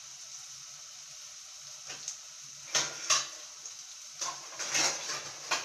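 Chopped onions sizzling in hot oil in a non-stick kadhai, a steady frying hiss. About two and a half seconds in, a run of sharp knocks and scrapes begins, a utensil against the pan.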